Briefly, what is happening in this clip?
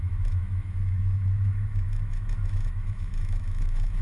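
City bus driving, heard from a camera mounted on the outside front of the bus.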